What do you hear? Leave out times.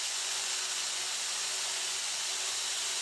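Bench buffer motor running steadily, its cloth buffing wheel spinning while small metal parts are pressed against it for polishing.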